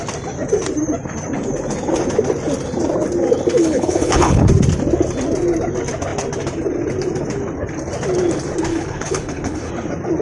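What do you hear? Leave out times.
Teddy pigeons cooing, overlapping low coos running on without a break.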